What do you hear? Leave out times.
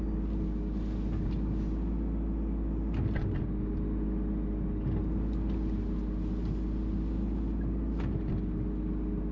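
Bobcat E10 mini excavator's diesel engine running steadily under hydraulic load as the bucket digs into the hillside, with scattered brief scrapes and knocks from the bucket in the soil.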